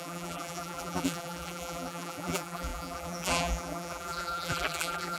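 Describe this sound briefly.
Dry sticks and dead branches cracking and snapping in scattered sharp snaps.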